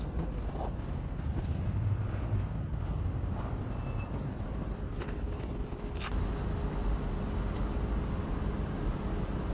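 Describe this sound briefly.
Steady low rumble of road vehicles and 50cc moped engines, with three sharp knocks spread through it.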